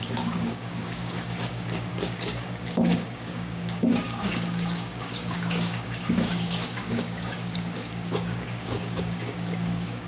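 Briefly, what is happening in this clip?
Kitchen tap running into a stainless steel sink while a knife and a plate are washed under it.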